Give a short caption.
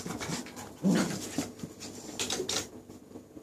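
A Vizsla and a corgi puppy play-fighting: irregular scuffling with sharp clicks and knocks, and a few short dog vocal sounds.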